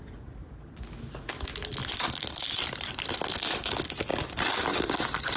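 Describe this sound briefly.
Foil wrapper of a 2013 Panini Contenders football card pack crinkling and tearing as it is pulled open by hand.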